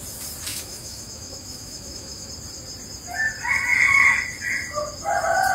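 A rooster crowing once, faintly, starting about halfway through and lasting about two and a half seconds. A short click follows near the end.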